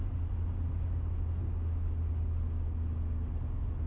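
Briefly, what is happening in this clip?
Steady low drone of a BMW X6 M50d's N57 three-litre straight-six diesel engine and road noise, heard inside the cabin while driving at light load.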